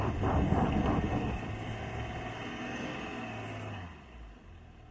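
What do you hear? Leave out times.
Land Rover Defender's engine revving under load as the 4x4 tries to pull its caravan out of soft sand, tyres spinning and churning sand.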